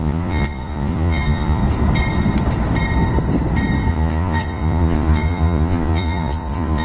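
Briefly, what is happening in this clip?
Union Pacific freight train with diesel-electric locomotives passing close by, a steady heavy engine rumble under the rolling of the wheels.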